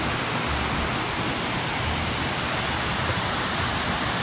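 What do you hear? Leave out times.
Steady rushing of a shallow mountain river running over rocks and small rapids.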